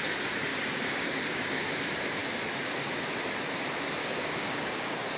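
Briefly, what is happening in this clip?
Shallow rocky river rushing steadily over stones and boulders.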